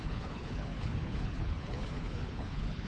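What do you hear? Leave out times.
Steady low rumble of distant city traffic, with no single event standing out.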